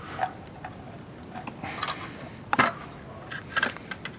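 Small clicks and scrapes of hands fitting a mounting bolt through a 3D-printed taillight housing and its metal bulb plate, with one louder click a little before three seconds in.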